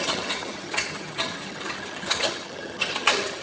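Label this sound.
drill bit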